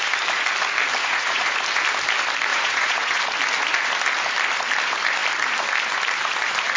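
Large audience applauding steadily, a dense continuous patter of many hands clapping.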